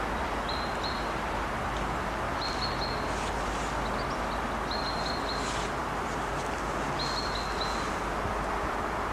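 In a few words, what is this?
bird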